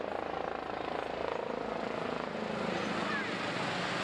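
Airbus H145M military helicopter flying low past, the sound of its rotor and engines dense and steady and slowly growing louder as it comes closer.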